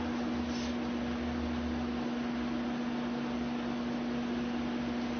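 Steady mechanical hum at one constant pitch, with a low rumble underneath. A few short, faint rasps of masking tape being pulled off the roll and pressed along a rubber window seal come near the start and again near the end.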